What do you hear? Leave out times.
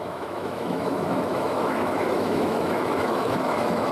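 Hornby OO gauge model train running along the track, its wheels rolling on the rails in a steady rushing rumble.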